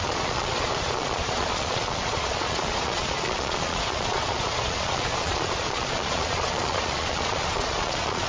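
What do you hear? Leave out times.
Steady rain falling: an even hiss of many small drops that does not change.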